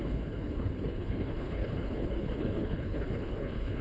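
Valparaíso Metro electric commuter train running along the track, heard from inside the carriage as a steady low rumble.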